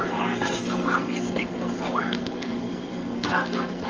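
A woman whispering close to the microphone in short phrases, over a steady low hum.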